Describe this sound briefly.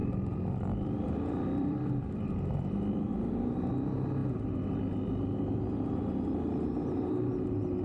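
BMW R1250GS boxer-twin motorcycle engine heard from the bike while riding, with road noise.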